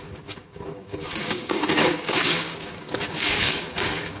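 Box cutter slicing the packing tape and cardboard of a parcel: after about a second of quiet, a quick run of short scraping strokes.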